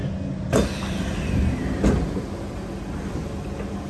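Doors of a stopped metro train and the platform screen doors opening: a sudden clunk about a second in, then a falling whine as they slide open, and another knock a second later, over the train's steady hum.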